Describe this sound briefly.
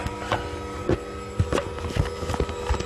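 Steady electric hum made of several fixed tones.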